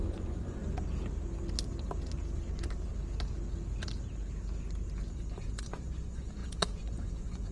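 Two kittens eating pieces of fish: irregular soft clicks of chewing and licking, with one sharper click about seven seconds in, over a low steady rumble.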